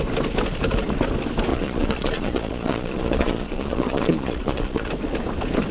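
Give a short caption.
Electric mountain bike being ridden over a rough trail: a steady rumble of tyres with constant rattling and many small knocks.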